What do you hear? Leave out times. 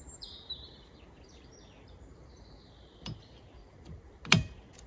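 Sharp clicks of a Mercedes-Benz W211 wiper stalk.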